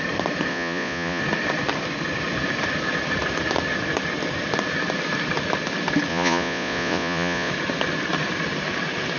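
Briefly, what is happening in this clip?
Steady rain falling on a tarp shelter: a constant hiss with scattered louder drops ticking sharply on the fabric.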